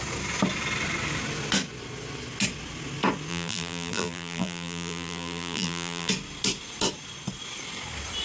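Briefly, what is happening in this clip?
Butcher's cleaver chopping goat head and legs on a chopping block: sharp, irregular blows, sometimes two or three in quick succession.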